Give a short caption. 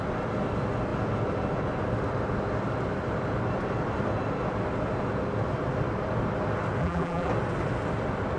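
Steady in-cabin driving noise of a Citroen Ami electric car on a wet road: a constant rush of tyre and road noise with a few faint steady tones in it.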